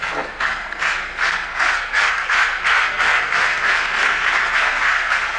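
Spectators clapping together in time, a steady beat of about three claps a second over general crowd noise, fading out near the end.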